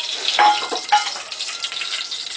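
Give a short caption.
Vanaspati shortening sizzling as it melts in a hot aluminium pot, stirred and scraped with a wooden spatula.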